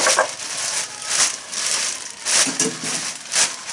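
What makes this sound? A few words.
rustling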